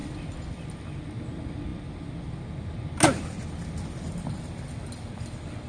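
A plastic ball-launcher stick swung hard once, about two and a half seconds in, giving a single sharp swish as it flings the ball.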